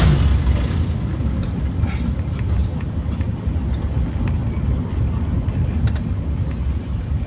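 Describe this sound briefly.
Steady engine and road rumble inside a moving car's cabin.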